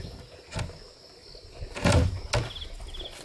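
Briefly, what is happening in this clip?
A wooden plank shed door being pulled open by hand.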